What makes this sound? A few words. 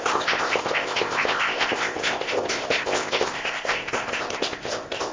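applause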